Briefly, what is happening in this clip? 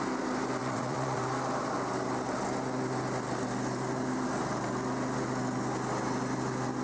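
Riding lawn tractor's engine running steadily under way.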